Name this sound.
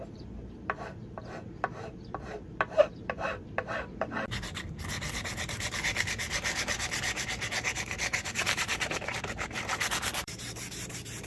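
rasp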